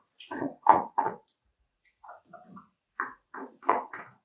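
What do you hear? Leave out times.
Boxer dog chewing and gnawing on a hard chew: short irregular crunches and clacks of teeth on the chew, in runs with pauses between.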